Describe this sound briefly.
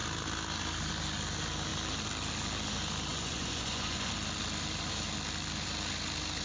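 Pressure washer engine running steadily under the hiss of high-pressure water from a Whisper Wash Classic 20-inch surface cleaner, its spinning spray bar blasting the concrete beneath the dome.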